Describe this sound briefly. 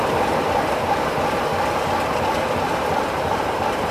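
BR Class 33 diesel-electric locomotive, its Sulzer eight-cylinder engine running as it moves slowly away, the sound steady and fading gradually.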